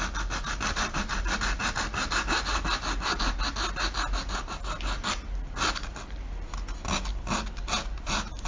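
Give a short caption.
Small piece of sandpaper rubbed quickly back and forth over a 3D-printed plastic mask: a dense run of rapid scratchy strokes, with a few sharp clicks.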